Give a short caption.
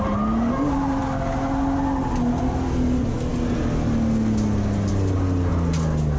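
BMW E36 328is's M52 inline-six heard from inside the cabin, idling.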